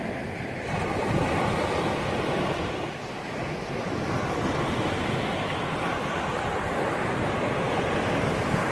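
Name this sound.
ocean surf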